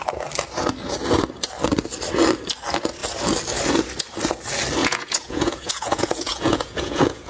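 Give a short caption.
Crushed ice being bitten and chewed: a dense, continuous run of crisp crunches.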